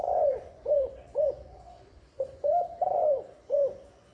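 Spotted dove cooing: two phrases of about four short notes each, every note rising then falling in pitch, with a pause of under a second between the phrases.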